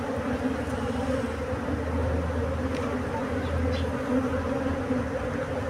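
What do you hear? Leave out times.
A dense cluster of honeybees buzzing: a steady, even hum with a few faint ticks.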